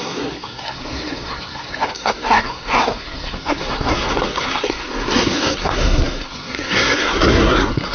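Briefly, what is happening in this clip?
Stream water running over rocks, with irregular knocks, scrapes and splashes of footsteps as someone crosses it on foot.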